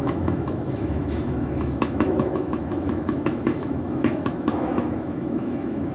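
Small sharp clicks and taps of a plastic fabric-paint bottle being squeezed and handled over a metal jar lid, with a cluster of quick clicks near the end, over a steady low background hum.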